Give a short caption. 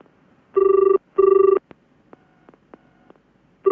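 Telephone ringing in the British double-ring pattern: three pairs of short, steady rings, the first pair quieter.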